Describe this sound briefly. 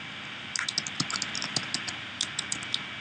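Typing on a computer keyboard: irregular runs of sharp key clicks with short pauses between words and phrases, over a faint steady background hiss.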